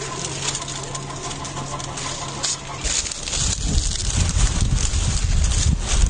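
Dry date-palm fronds and a woven palm-leaf basket crackling and rustling as they catch fire and are pushed into a clay tandoor to light it. A low rumble comes in about halfway through.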